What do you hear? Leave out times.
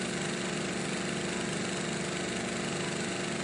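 Engine running steadily at a constant speed with a fast, even throb, under a steady hiss while a fire hose jet plays on the burnt tugboat.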